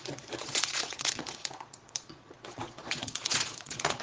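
Clear plastic candy packet crinkling as it is handled, with irregular crackles that are densest about a second in and again after about three seconds.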